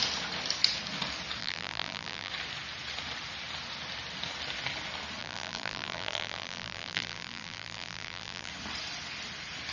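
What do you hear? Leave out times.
A downpour of rain falling steadily onto a puddled concrete driveway and lawn.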